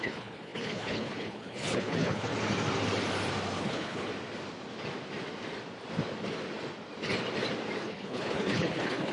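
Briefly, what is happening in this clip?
Freight train of autorack cars rolling past at close range: a steady rumble of wheels on rail with irregular clattering.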